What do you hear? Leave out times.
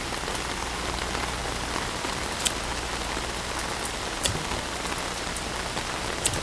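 Steady rain falling on an umbrella overhead, with scattered sharp ticks now and then.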